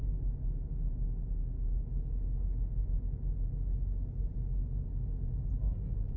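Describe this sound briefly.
Steady low rumble of a car driving along, engine and road noise heard from inside the cabin.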